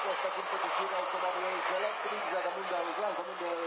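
A man commentating the race in French, talking steadily over the circuit's loudspeakers.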